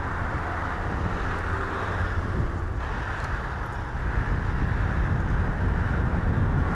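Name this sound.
traffic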